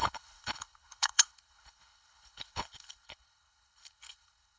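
Two sharp clicks in quick succession a little over a second in, among faint scattered ticks and taps.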